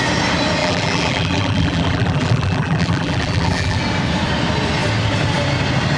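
Intermodal freight train of double-stack container and trailer cars passing close at speed: a loud, steady rumble of steel wheels on rail.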